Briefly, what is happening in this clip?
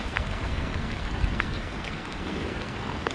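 Steady hiss of rain with scattered sharp ticks of drops, heard while cycling along a wet path, over a low rumble from the ride.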